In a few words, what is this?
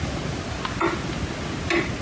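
pendulum clock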